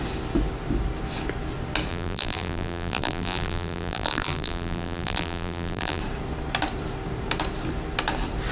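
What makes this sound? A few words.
computer keyboard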